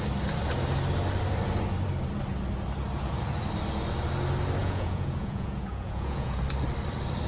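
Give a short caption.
Semi truck's diesel engine running steadily, heard from inside the cab.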